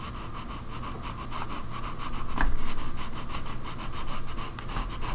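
Scratchy rubbing strokes of a computer pointing device sliding back and forth across its pad, in several swells of about a second each, with a single sharper click about two and a half seconds in.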